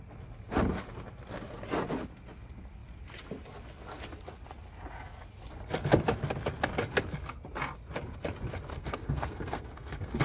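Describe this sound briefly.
Irregular plastic clicks, knocks and scrapes as a GE water softener's control valve head is handled and fitted onto its bypass valve, over a steady low rumble.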